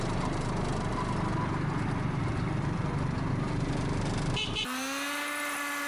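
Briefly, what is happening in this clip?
Ride inside a small motorized tricycle taxi.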